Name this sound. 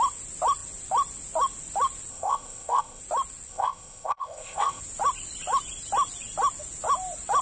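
waterhen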